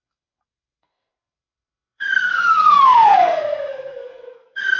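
A siren-like tone: after about two seconds of silence it comes in abruptly high and slides steadily down over about two seconds, then fades. It starts again, the same way, near the end.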